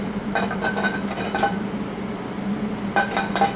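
Stainless steel sauté pan clinking and scraping on the gas range, with garlic cooking in olive oil, in a few short clusters of clicks with a faint metallic ring.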